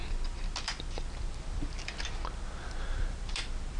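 Several scattered keystrokes and clicks on a computer keyboard, spaced irregularly over a few seconds, as a closing bracket is typed into a spreadsheet formula.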